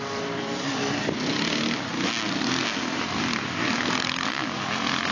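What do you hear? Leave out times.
Enduro dirt-bike engines revving up and down as the bikes ride the course, several engines at once, one holding a steady note early on while others rise and fall.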